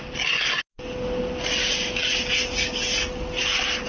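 Small wire whisk stirring thick, sticky chocolate brownie batter in a bowl, making repeated rubbing, scraping strokes against the bowl.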